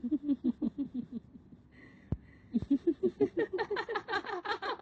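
Eerie laughter from a ghost: a fast run of repeated 'ha-ha' pulses, a short pause with two dull knocks, then a second, higher and louder run of laughter.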